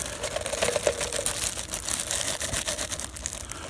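Diced meat sizzling in a mess tin over a small camp burner: a dense crackling sizzle that dies down over a few seconds as onions and peppers go in and the simmer ring keeps the heat low.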